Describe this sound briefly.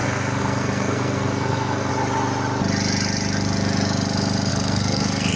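J. P. Sauer WP151L air-cooled piston air compressor and its electric motor running steadily under load, pumping at about 30 bar, with a fast, even mechanical beat.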